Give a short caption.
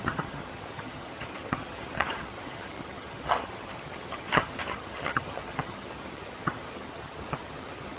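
Irregular knocks and scuffs of an outdoor basketball game: the ball bouncing on asphalt and sneakers scraping the pavement.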